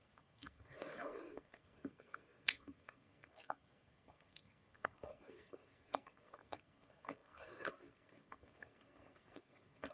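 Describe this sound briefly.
Close-miked chewing of a mouthful of vegetable gyoza dumpling: irregular wet mouth smacks and small clicks.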